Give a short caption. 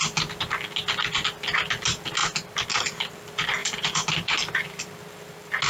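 Typing on a computer keyboard.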